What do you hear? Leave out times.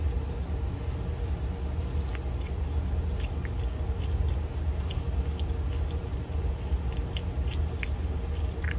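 A blue-tongued skink eating a cracked raw quail egg from a dish: scattered small clicks and crunches of its jaws on shell and yolk, over a steady low hum.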